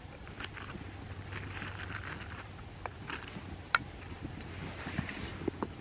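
Hands handling a plastic food bag and cooking utensils: rustling of the bag with light clicks and knocks, and one sharp click about four seconds in.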